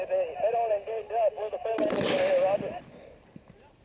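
A single sharp gunshot about two seconds in, ringing briefly, over faint men's voices that die away near the end.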